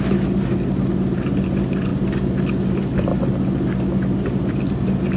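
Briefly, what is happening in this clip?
A person chewing a mouthful of Whopper burger: faint, irregular small clicks, over a steady low hum.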